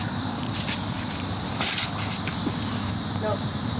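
Steady outdoor background noise with two brief scuffs about one and two seconds in: sandalled footsteps on a concrete tee pad during a disc golf throw.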